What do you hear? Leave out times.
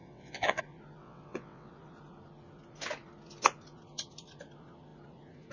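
Scattered light clicks and knocks of clamps and boards being handled and tightened on a workbench during a glue-up, over a faint steady hum.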